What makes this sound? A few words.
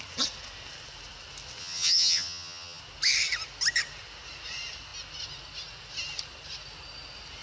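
animal call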